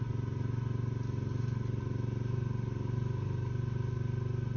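125cc four-stroke single-cylinder pit bike engine idling steadily and evenly, an engine in good running order.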